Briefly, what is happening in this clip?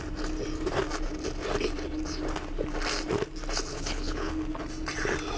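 Ice being bitten and chewed, with many sharp cracks and crunches, mixed with ice scraping against a perforated metal strainer bowl as pieces are picked out.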